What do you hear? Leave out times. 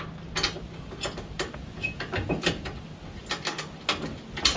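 Irregular sharp metal clicks and clinks of bolts and bumper hardware being handled and started by hand into the mounting points.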